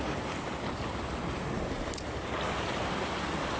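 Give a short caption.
Sea surf washing and breaking against shore rocks, with wind on the microphone.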